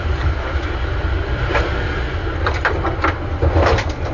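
Steady low rumble of an airliner cabin before take-off, with a few sharp knocks and clunks about two seconds in and again between about three and four seconds.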